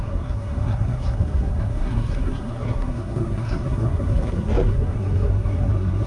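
Ford F-250 highboy's engine running low and steady as the truck creeps along, picked up close by a hood-mounted camera, with one short knock about five seconds in.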